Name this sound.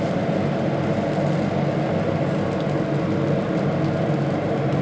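machine hum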